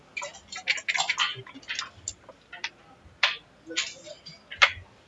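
Backgammon checkers being moved and set down on a wooden board: light, irregular clacks, with a quick run of them about a second in and the sharpest single click near the end.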